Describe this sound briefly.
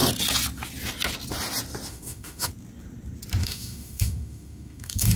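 Paper cards and tape being handled and pressed onto a cardboard tissue box.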